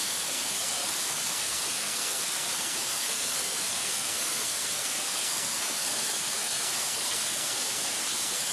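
Small waterfall cascading in tiers over rocks into a pool, making a steady, even hiss of falling water.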